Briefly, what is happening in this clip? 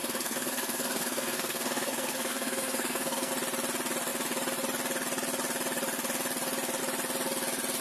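A stationary engine runs steadily, driving a circular saw bench.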